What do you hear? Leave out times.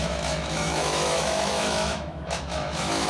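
Handheld electric percussion massager with a red infrared lamp head running against a person's lower back: a steady motor buzz whose pitch shifts as the head is pressed and moved, with brief dips in level several times.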